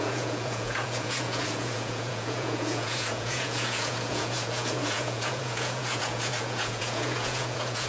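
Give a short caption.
Paper towel rubbing and rustling against small 3D-printed plastic trigger parts as they are wiped with lubricating oil.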